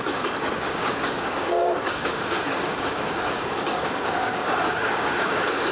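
Old-type passenger coach running behind a steam locomotive, heard through an open window: a steady rush of wheel and wind noise with irregular clicks of the wheels over rail joints. A brief pitched tone sounds about two seconds in.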